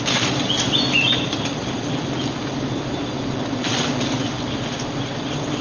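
Leaves and branches rustle and crackle twice in the tree canopy, about a third of a second in and again near 4 s, as a wild bee nest is harvested. Under it runs a faint steady hum of bees, and a few short high chirps come at about a second in.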